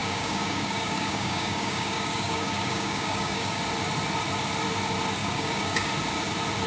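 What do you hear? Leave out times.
Chicken frying in a lidded stainless steel pan on a gas burner.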